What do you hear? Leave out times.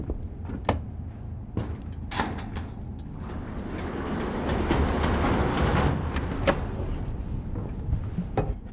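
Sharp clicks and knocks from a machine's cab controls.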